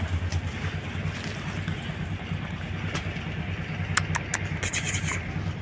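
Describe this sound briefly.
A steady low, pulsing hum like an engine idling.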